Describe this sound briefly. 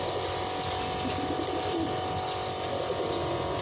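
Fantail pigeons cooing, a run of low wavering coos. These are display coos from puffed-up birds fanning their tails, typical of a cock courting. Faint higher chirps come in now and then.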